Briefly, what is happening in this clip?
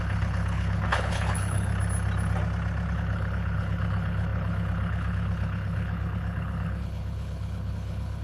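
Mahindra compact diesel tractor engine running steadily at a low idle-like speed.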